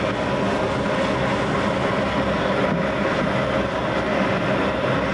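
Rotary bread oven running, its turning hearth carrying the loaves: a steady mechanical roar with a faint hum held in it.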